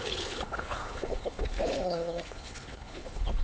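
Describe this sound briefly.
Chickens clucking.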